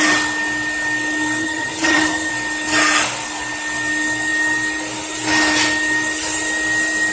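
Roboclean vacuum cleaner running with a steady whine while its shampoo upholstery nozzle is drawn over a fabric chair back. Each pass over the fabric makes a brief rushing swish, about four in all.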